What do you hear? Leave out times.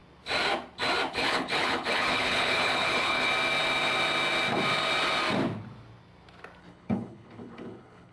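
Power screwdriver driving pan head screws through the plastic shower base's flange into the studs. Several short bursts.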